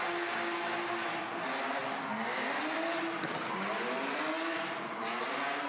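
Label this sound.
car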